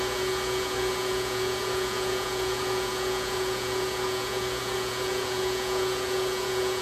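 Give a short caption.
Hurricane Black Box vacuum unit's primary pump running on its first start-up, a steady whine over rushing air as it pulls air through the open valves into the vacuum table.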